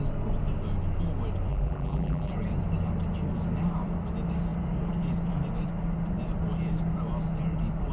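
A car's engine and road noise heard from inside the cabin as the car gains speed: a steady low drone whose pitch steps up about two seconds in.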